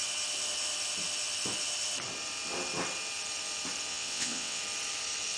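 Firgelli linear actuator's electric motor and gear train whining steadily as it drives its rod. The tone shifts slightly about two seconds in, and there is a single click near the middle.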